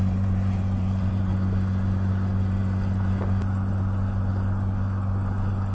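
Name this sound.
car engine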